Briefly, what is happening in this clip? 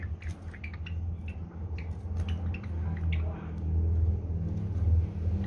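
Java sparrows giving short, high chip calls, scattered through, with small clicks from the cage over a steady low hum.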